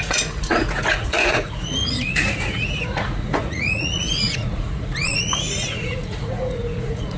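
A knife blade chopping fish against a wooden block in a quick string of sharp knocks, then a downy raptor chick calling in a series of high, curving cheeps, begging as it is hand-fed.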